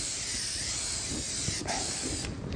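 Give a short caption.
Masking tape being peeled off freshly painted car bodywork along the windshield edge: a steady, ratcheting rip with a few short breaks.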